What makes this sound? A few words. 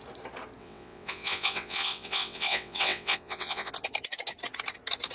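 immersion blender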